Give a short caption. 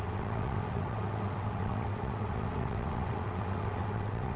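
Cessna 150's four-cylinder Continental O-200 engine and propeller droning steadily inside the cabin on the landing approach.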